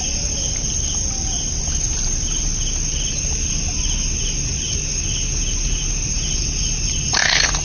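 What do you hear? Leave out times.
Night chorus of crickets.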